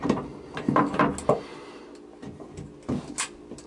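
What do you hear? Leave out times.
Pliers and an adjustable wrench clicking, knocking and scraping on a metal shutoff valve as it is tightened onto a copper water line, in irregular clusters of sharp clicks over a steady low hum.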